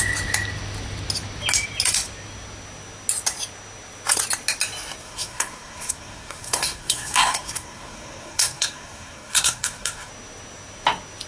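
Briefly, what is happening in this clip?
Serving spoon clinking and scraping against a ceramic dinner plate as rice is spooned onto it: a string of irregular clinks.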